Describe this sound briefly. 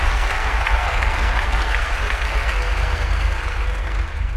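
Large theatre audience applauding as a speaker takes the stage.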